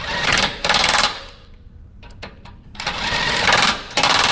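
Cordless impact wrench hammering in short bursts as it runs 17 mm grade 10.9 hitch bolts tight through the truck's frame. There are two pairs of bursts, one near the start and one near the end, with a few light clicks between them as the socket moves to the next bolt.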